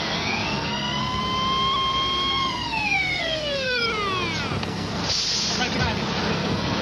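Fire truck siren wailing up to a held pitch, then gliding down over about two seconds, over the steady drone of the truck's engine. A short hiss comes about five seconds in.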